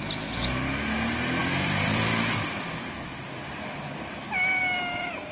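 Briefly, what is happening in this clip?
A vehicle passes by with a rising engine drone.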